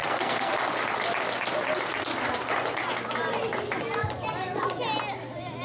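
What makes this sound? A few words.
applause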